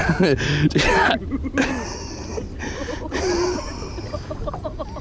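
A man's short wordless vocal sounds, coughing-like grunts and exclamations, loudest in the first second and a half, then fainter voice sounds.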